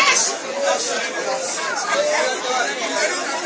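Several people talking at once, overlapping conversational voices.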